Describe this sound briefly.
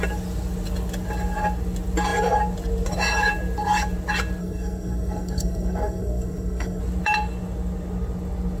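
A spatula scraping and tapping against a non-stick frying pan, with scattered light clinks and scrapes.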